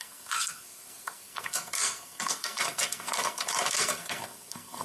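Irregular clicks, taps and light rattles of hands tightening the retaining screws of a Dell OptiPlex 745 CPU heatsink and handling the heatsink in the computer case.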